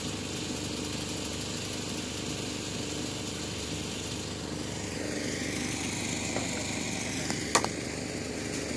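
A cricket bat cracks sharply against the ball about seven and a half seconds in, just after a softer knock, over a steady engine-like hum; a rising and falling whine joins the hum from about halfway through.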